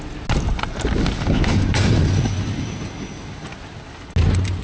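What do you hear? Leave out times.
Metal shopping trolley rattling and clanking as it is pushed along.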